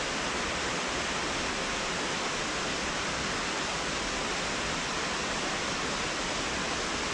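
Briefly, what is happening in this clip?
Mountain cascade running over rocks: a steady, even rush of water.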